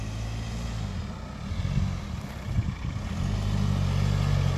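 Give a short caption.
BMW X1 E84 xDrive's four-cylinder diesel engine working under load as the SUV drives through soft sand. The revs rise and fall.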